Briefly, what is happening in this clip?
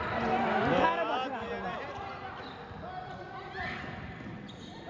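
Basketball game in an echoing indoor gym: a ball dribbled on the hardwood court among players' and spectators' voices.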